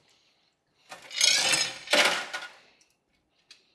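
A burst of rushing, splashing water lasting about two seconds as the parts in a stainless ultrasonic cleaner tank are rinsed and the tank drains. A couple of light clicks follow near the end.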